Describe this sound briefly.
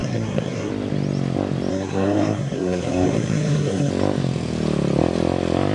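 Dirt-bike engines running and revving on off-road trails, the pitch rising and falling as the riders work the throttle.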